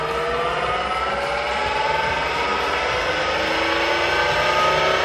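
A Velvet Drive 5000 marine transmission spun in gear by an electric-motor test dyno, running as a steady whine that slowly rises in pitch as the speed is brought up.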